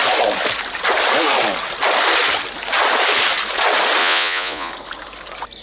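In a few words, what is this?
water splashing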